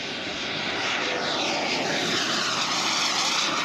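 Turbine engine of a large 1/3.5-scale BAE Hawk 100 model jet flying in low toward the listener: a steady jet rush and whine that grows louder throughout, with sweeping, phasing tones as it closes in.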